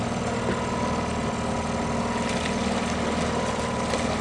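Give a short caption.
Boat's outboard motor running steadily at slow trolling speed, a constant low hum.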